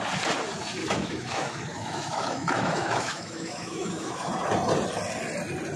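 Woven plastic sacks of tube ice being lifted, shifted and set down: rustling and scraping of the sack cloth, with several sudden knocks.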